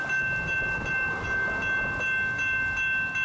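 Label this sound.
crossing bell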